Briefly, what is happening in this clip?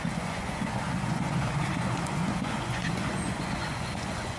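Hoofbeats of a Holsteiner mare cantering on sand arena footing: a run of dull, uneven thumps with a few sharper clicks.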